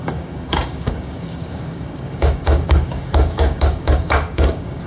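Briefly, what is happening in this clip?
Metal fork repeatedly jabbing raw pork in a bowl of marinade to tenderize it.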